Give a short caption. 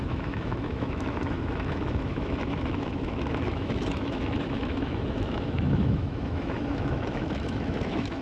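Mountain bike running down a rough dirt descent: continuous tyre noise with rattling and clicking from the bike over the ground, and wind rushing over the microphone.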